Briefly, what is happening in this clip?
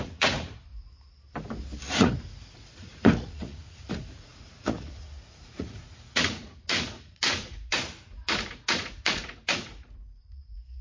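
Hammer driving nails into the planks and posts of a wooden wall frame.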